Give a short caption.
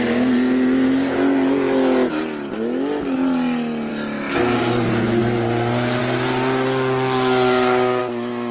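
Historic racing cars passing one after another on a hill-climb, among them a Porsche 911 and a Fiat 500 racer, their engines revving hard and rising and falling in pitch through gear changes.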